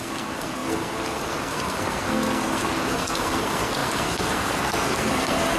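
Steady rain with scattered sharp drop ticks, fading in and growing gradually louder. Faint low held tones come and go underneath.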